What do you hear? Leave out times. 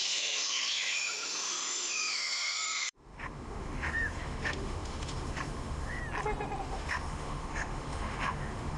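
Dense chorus of wild birds singing.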